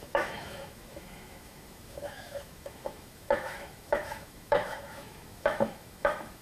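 Chef's knife chopping raw fish fillet into small cubes on a plastic cutting board: irregular sharp knocks of the blade striking the board, a few soft taps then about six louder strikes, most of them in the second half.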